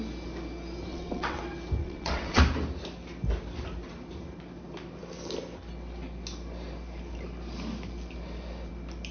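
Scattered small clicks and knocks as food is handled and picked from bowls on a tile floor, the sharpest knock about two and a half seconds in, over a steady low hum.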